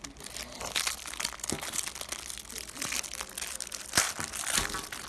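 Clear plastic wrapper of a pack of baseball cards crinkling and crackling as it is handled and pulled open, with one sharper, louder crackle about three and a half seconds in.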